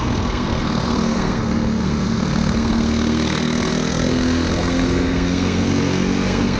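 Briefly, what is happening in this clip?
Briggs & Stratton LO206 single-cylinder four-stroke kart engine running at racing speed.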